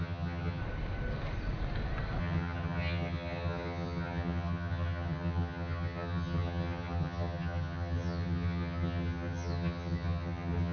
Beitou Station, Taipei City - Outside the station
Outside the station, Hot weather, Traffic Sound
Taipei City, Taiwan